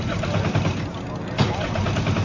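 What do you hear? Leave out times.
Indistinct background voices of onlookers over a steady low hum.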